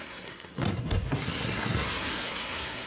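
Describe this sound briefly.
Professional fireworks display.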